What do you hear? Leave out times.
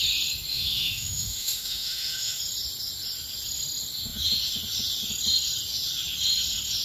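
A dense chorus of insects chirring and trilling at a high pitch, steady and pulsing throughout.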